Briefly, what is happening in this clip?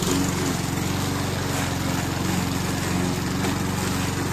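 Roller lawn mower engine running steadily while mowing the lawn.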